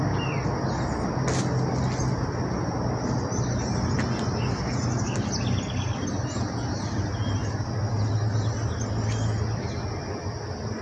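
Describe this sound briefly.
Outdoor ambience of a steady, high-pitched insect drone, with scattered short bird chirps and a low, steady hum underneath.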